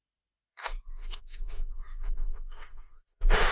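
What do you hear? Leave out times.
Trading cards and packs being handled on a tabletop.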